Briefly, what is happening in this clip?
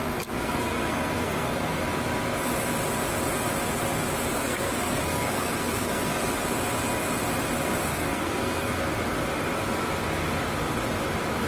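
Steady hum and hiss of cleanroom air handling, with a few steady tones running through it.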